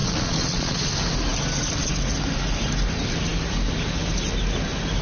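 Many ducklings in a pen peeping faintly over a steady low hum.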